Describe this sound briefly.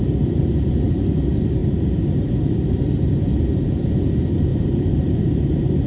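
Steady cabin noise of a jet airliner in flight: a loud, even rumble of engines and rushing air, with a faint steady high whine above it.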